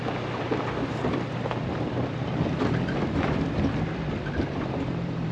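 A vehicle engine running at a steady low hum as it drives slowly over a rough dirt track. Many small crackles and knocks from the tyres and bodywork on the bumpy ground run over a noisy rushing background.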